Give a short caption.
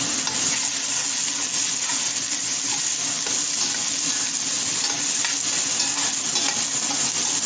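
Chopped garlic and onion sizzling steadily in hot oil in a stainless steel pot, stirred with a utensil that knocks lightly against the pot now and then.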